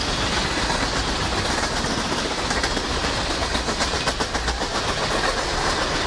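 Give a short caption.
Freight cars of a long mixed freight train rolling past close by: a steady, loud rumble of steel wheels on rail that holds even throughout.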